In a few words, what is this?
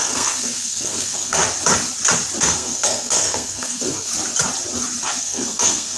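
pan stirring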